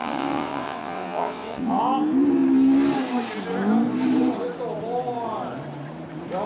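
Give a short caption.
Rallycross car engines revving hard at speed, the engine note rising and falling over and over as the cars accelerate, lift and change gear on a loose gravel track.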